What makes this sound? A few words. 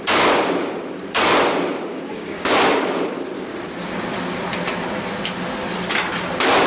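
gunshot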